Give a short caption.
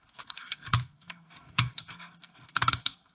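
Plastic shrink wrap being picked at and peeled off a metal Poké Ball tin.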